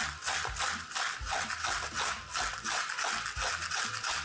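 Hand salt grinder being twisted over a bowl: a rapid gritty crunching of about four grinding strokes a second.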